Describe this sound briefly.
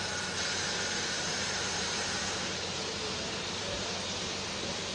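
Steady machine noise.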